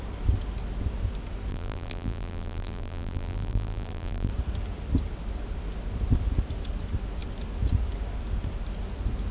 Ouzoud, Morocco - Riad des Cascades
Feu de cheminée dans la salle à manger du Riad.